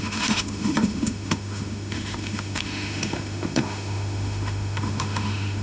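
Scattered light plastic clicks and taps as a netbook keyboard is laid back into its chassis and pressed into place, the sharpest click about half a second in, over a faint steady hum.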